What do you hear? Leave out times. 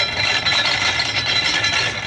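Apple grinder of an antique cider press crushing whole apples as they are fed into its hopper, a continuous crunching, rattling clatter.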